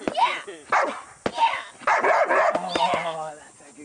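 Protection-trained dog barking repeatedly from a car window at a decoy approaching the car, about six loud barks in quick succession.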